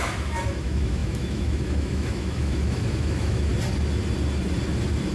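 Steady low mechanical rumble, with a brief burst of noise right at the start.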